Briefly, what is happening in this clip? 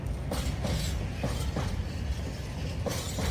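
A freight train passing close by: a diesel locomotive's engine rumbles as it goes past.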